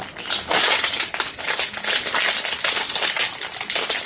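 Plastic blind-bag wrappers crinkling and crackling in the hands as they are handled and opened.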